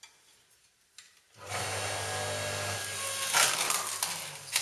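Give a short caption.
Electric hydraulic log splitter.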